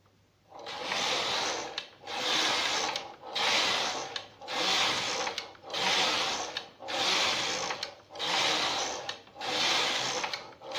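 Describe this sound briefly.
Knitmaster 324 knitting machine carriage pushed back and forth across the needle bed.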